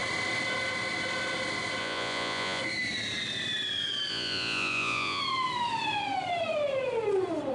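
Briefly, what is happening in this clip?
Haas TL4 CNC lathe spindle drive whining steadily at 250 RPM.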